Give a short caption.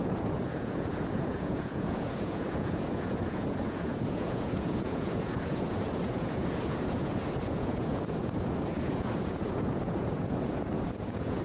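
Steady rush of wind buffeting the microphone and tyre noise from a Jeep driving at highway speed.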